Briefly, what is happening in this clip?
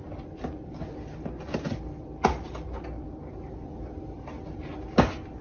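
A cat pawing and tearing at a cardboard box: a few short scratches and knocks.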